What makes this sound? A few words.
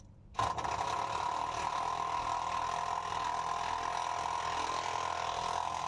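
impact wrench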